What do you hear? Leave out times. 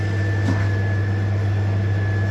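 Steady interior noise of a night-train passenger coach.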